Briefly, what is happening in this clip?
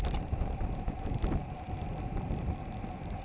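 Wind buffeting the microphone of a camera riding on a road bike during a fast downhill descent.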